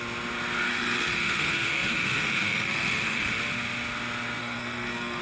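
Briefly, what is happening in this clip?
Jet ski engine pulling away.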